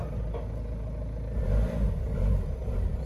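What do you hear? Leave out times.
Steady low rumble of motor traffic, with a few faint clicks.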